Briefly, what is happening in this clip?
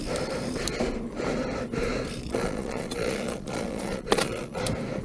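Mountain bike descending a dirt singletrack at speed: steady rolling noise from the tyres, with constant rattle and clatter from the bike over bumps. Sharper knocks from harder hits come several times.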